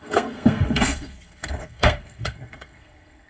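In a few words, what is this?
knife and mold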